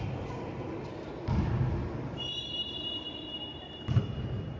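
A basketball thudding on a concrete court, twice: about one and a half seconds in and again near the end. A steady high whistle-like tone comes in around halfway and fades away.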